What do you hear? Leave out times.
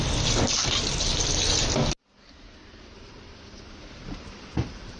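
Water gushing into a top-loading washing machine as it fills, with clothes being dropped into the drum.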